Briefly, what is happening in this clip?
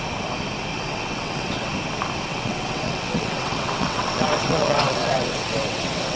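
A steady, high-pitched chorus of night insects chirring, with low, indistinct voices murmuring in the background.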